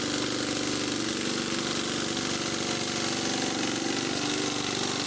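Trojan model steam engine (Edgar T. Westbury design), a single vertical cylinder, running fast on full steam at about 45 psi. It gives a rapid, even beat under a steady hiss of exhaust steam.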